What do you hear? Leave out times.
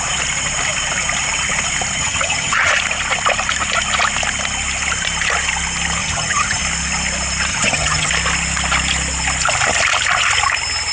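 Shallow stream trickling steadily over rocks, with scattered sharp clicks and small splashes as a machete trims bamboo shoots in the water.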